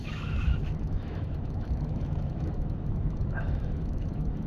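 Steady wind rumble on a head-mounted action camera's microphone, with choppy water lapping against a kayak hull.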